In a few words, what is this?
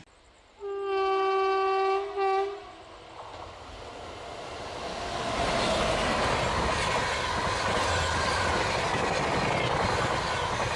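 train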